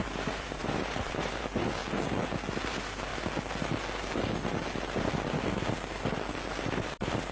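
Audience applauding, a dense clatter of many hands clapping, with an instant's dropout about six and a half seconds in.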